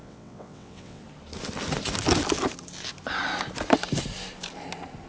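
Rustling and crinkling with several sharp clicks, from about one and a half seconds in to about four and a half seconds in: clothing and camera being handled and moved.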